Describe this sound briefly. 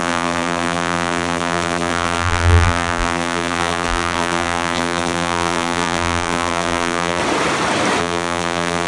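Creek in high flow, rushing and pouring over a small check dam of wooden boards and corrugated metal: a steady rush of water. A few short low thumps on the microphone.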